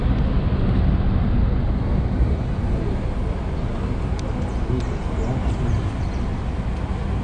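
Steady low rumble of street background noise with passing traffic, with a few faint light clicks in the middle.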